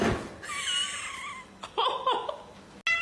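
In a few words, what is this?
cat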